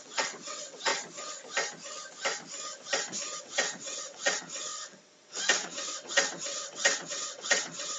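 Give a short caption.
Modified Epson WorkForce 30 inkjet printing onto a wooden board.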